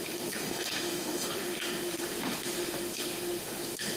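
A baby chewing food with soft, scattered wet clicks and smacks of the mouth, over a faint steady hum.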